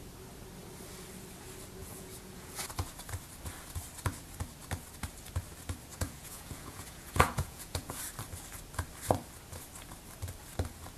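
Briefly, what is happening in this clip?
Hands pressing and flattening bread dough on a countertop, giving a run of soft irregular taps and knocks.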